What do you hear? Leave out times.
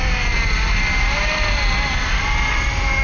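Fixed-pitch mini RC helicopter in flight: a steady high motor-and-rotor whine whose pitch wavers up and down as it flies nearer and farther, over a low rumble.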